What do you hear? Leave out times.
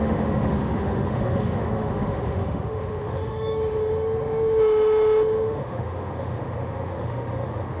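The Detroit Diesel Series 60 inline-six diesel of a 2002 MCI D4000 coach, heard from on board.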